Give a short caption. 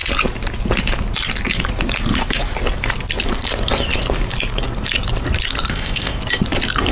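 Close-up eating sounds from sea snails in sauce: chewing and an irregular run of many small, sharp clicks as the shelled snails are handled and eaten.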